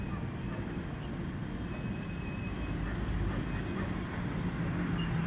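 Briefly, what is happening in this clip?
Steady low rumble and hiss of a moving vehicle, even in level throughout.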